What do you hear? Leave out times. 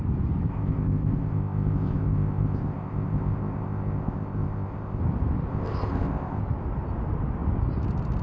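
Boeing 747-400 freighter's four General Electric CF6-80C2 turbofans at takeoff thrust during the takeoff roll: a loud, steady, deep jet rumble as the aircraft accelerates down the runway.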